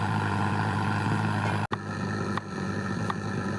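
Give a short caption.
Soviet-made petrol pressure burner running with a loud, steady noise, its fuel vaporised by the burner's own heat.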